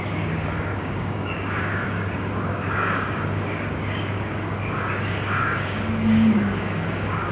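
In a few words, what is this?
crow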